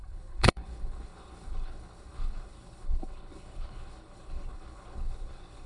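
A handheld camera being moved and knocked: sharp knocks at the start and about half a second in, followed by an uneven low rumble.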